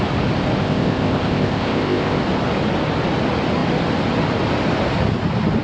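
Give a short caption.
Heavy ocean surf breaking on a rocky shore and washing over the rocks into a tide pool, a steady loud rush of water.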